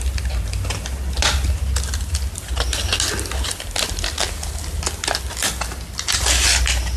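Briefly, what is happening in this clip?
Hands handling a fidget spinner's small cardboard box and its moulded plastic insert: crinkling and crackling with scattered sharp clicks and taps.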